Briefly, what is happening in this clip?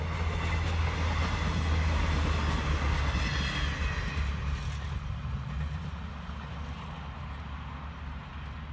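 Diesel passenger train passing close by.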